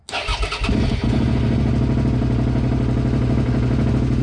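Suzuki SV motorcycle's V-twin engine being started: it fires a moment in, catches within about a second and settles into a steady idle.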